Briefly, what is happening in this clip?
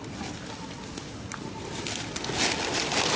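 Dry leaf litter rustling and crackling as it is stirred.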